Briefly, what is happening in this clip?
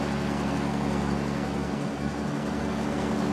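Rotax 532 two-stroke twin engine and propeller of an AC-4 gyrocopter running steadily in flight, a constant drone under a steady rush of air noise.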